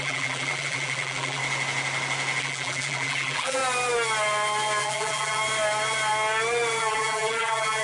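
Dual-action (DA) sander running while sanding a car hood patched with body filler. A steady high whine gives way about a third of the way in to a lower whine that wavers slightly as the sander is worked over the panel.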